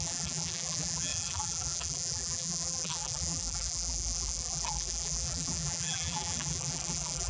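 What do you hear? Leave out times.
Tree-canopy ambience: a steady high insect drone.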